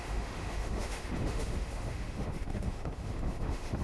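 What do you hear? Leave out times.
Passenger train running at speed, heard from inside the carriage: a steady rumble of wheels on rails with quick, irregular clattering, and wind buffeting the microphone.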